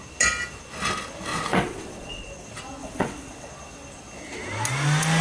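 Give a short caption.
Clicks and knocks of the opened metal case and parts being handled.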